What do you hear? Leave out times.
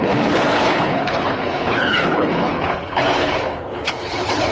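Car engines revving hard during a chase, with tyres squealing.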